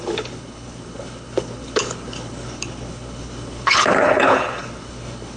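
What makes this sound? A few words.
food processor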